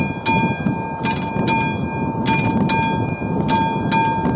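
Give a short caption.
Level-crossing warning signal sounding, a pulsing steady tone with regular clicks.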